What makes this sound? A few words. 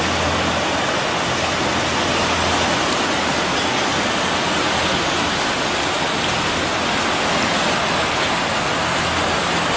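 ambient noise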